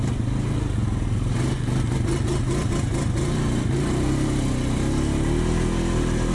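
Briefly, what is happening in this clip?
ATV engine under way with the throttle worked, its pitch rising and falling with revs.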